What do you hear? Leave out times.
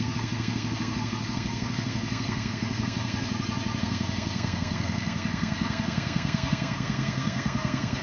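Ashworth Parker closed-crankcase steam engine running steadily with a fast, even beat, driving a shunt-wound DC dynamo.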